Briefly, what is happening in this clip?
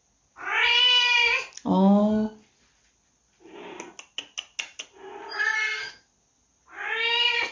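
A kitten meowing repeatedly, about five high calls with pauses between.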